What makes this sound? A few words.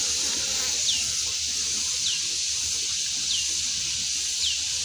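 insects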